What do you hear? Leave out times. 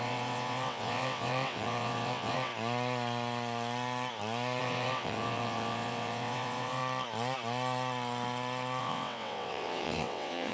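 Two-stroke chainsaw at full throttle ripping a log lengthwise, its engine pitch wavering constantly as the chain loads in the wood.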